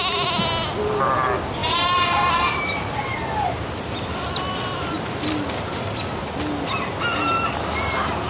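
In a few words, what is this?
bleating animals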